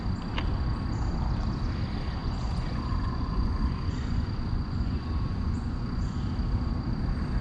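A steady, high-pitched insect drone, likely crickets, over a low rumble.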